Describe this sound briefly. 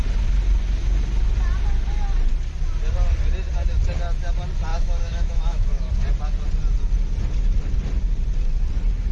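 Steady low rumble of a road vehicle driving, heard from inside the vehicle, with voices talking now and then over it.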